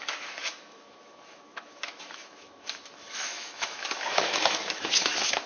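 Large folded sheets of paper being handled and unfolded: a few light clicks at first, then rustling and crinkling that starts about three seconds in.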